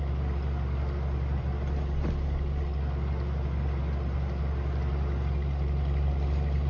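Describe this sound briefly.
An engine running steadily.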